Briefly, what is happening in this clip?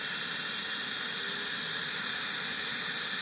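Small jet turbine engine of a model Eurocopter Lama helicopter running on the ground.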